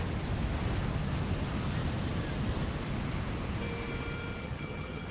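Steady rush of surf and wind over the microphone. About three and a half seconds in, a metal detector starts giving a steady buzzy target tone, broken into long beeps about a second each, as the coil passes over something in the sand.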